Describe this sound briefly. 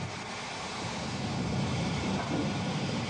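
Metropolitan Railway E class 0-4-4 steam tank locomotive on the move: a steady rumbling noise with no clear beat.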